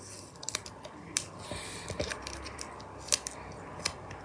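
Sticky tape being peeled off a clear plastic card top loader: faint, irregular small clicks and crackles with a soft rustle in the middle.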